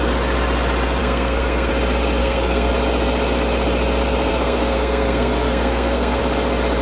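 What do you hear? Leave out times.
Car engine idling steadily, with a steady whine over a low hum, just after being jump-started from a completely dead battery.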